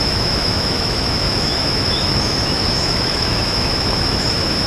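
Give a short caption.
Insects, likely crickets, trilling in one steady, unbroken high-pitched tone over faint outdoor background hiss.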